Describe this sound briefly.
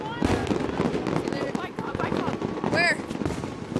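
A few sharp firecracker pops.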